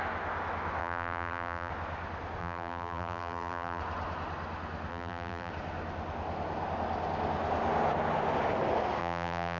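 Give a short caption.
Diesel locomotive engine of Rainier Rail 5082 approaching, a steady low rumble throughout.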